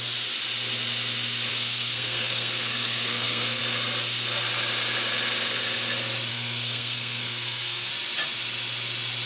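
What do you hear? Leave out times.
Belt grinder running, with a steel workpiece ground against the moving abrasive belt: a steady motor hum under a loud, even hiss of belt on metal. The hiss eases briefly a few times as the piece is shifted or lifted.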